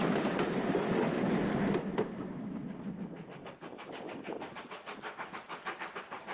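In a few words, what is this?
steam locomotive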